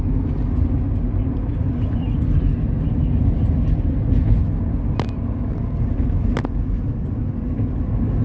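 Steady low road and engine rumble heard inside a moving taxi's cabin, with two short sharp clicks about a second and a half apart past the middle.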